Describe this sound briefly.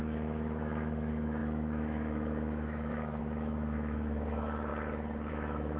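Piel CP 301 Emeraude light aircraft's piston engine and propeller running steadily as the plane flies away after a low pass, the engine note fading gradually.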